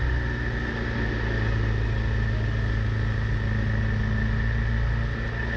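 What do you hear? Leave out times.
Side-by-side UTV's engine running steadily as it drives along a muddy trail, a low drone with a steady high whine over it.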